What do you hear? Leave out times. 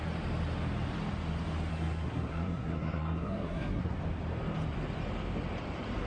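Bombardier R179 subway train running into an elevated station and braking.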